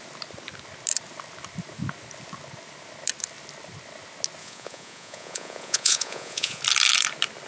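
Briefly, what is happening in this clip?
Scattered sharp clicks and wet crunching from hands working an opened freshwater mussel, as pearls tap against the shell's nacre and against each other.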